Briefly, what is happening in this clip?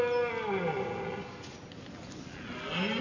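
Red deer calling during the rut.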